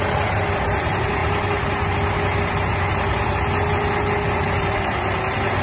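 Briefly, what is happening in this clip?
A 15.0-litre inline-six diesel engine in a semi tractor idling steadily.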